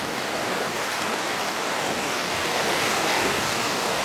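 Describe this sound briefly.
Small lake waves washing over and around shoreline rocks.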